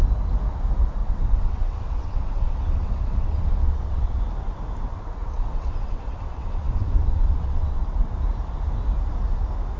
Old Sarum Airfield, Salisbury, UK - 033 Old Sarum Airfield
February 2017